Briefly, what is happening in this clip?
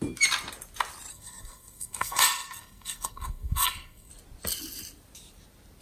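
Handling of slime toppings over a glass tray of slime: irregular rustles, crinkles and sharp clicks of small pieces and plastic packets.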